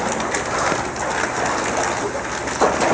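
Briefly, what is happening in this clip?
A congregation getting up from wooden church pews.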